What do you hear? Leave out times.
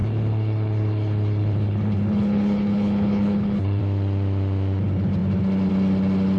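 Yamaha MT-09's three-cylinder engine running loud through an Akrapovic exhaust at highway speed.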